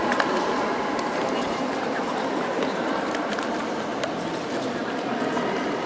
Église des Jacobins, Place des Jacobins, Toulouse, France - Fiddle player & inside église des Jacobins
I first walked past a man playing the fiddle in the street, then entered the hall of the church. This was recorded on the European Heritage day, so entrance to all museums was free.
Recorded with zoom H1, hi-pass filter used in Audacity to reduce wind noise.